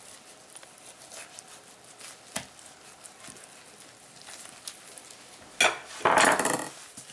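Knife slicing through raw pork butt on a wooden cutting board, with faint scattered taps of the blade on the board. About five and a half seconds in there is a sharp knock, then a loud noisy rustle lasting about half a second as the meat is handled.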